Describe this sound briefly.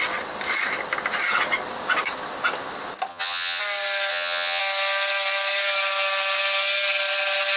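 Light scratching and ticking of a compass and pencil on a pine board.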